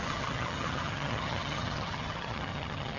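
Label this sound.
diesel engine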